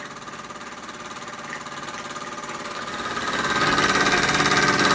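Bowman E158 model steam engine running steadily in steam, a fast, even mechanical beat that grows clearly louder about three seconds in.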